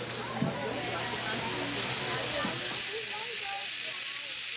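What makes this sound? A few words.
steam locomotive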